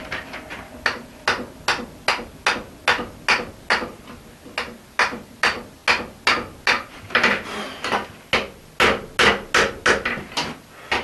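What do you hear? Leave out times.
Blacksmith's hand hammer striking a red-hot steel axe head on an anvil, forging it to final shape.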